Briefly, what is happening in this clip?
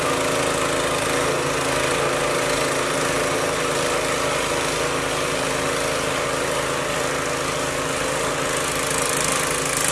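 Snowblower's small engine running steadily, growing fainter as the machine moves away down the driveway.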